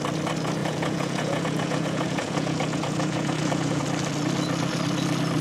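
Boat outboard motor running steadily as the boat moves off across the lake.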